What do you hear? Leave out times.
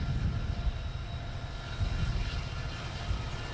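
BNSF coal train rolling past, a continuous low rumble of cars on the rails, with wind gusting on the microphone.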